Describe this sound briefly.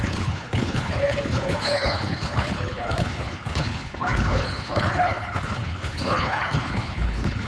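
Several basketballs being dribbled on a gym floor, a quick, overlapping run of bounces, with voices talking over them.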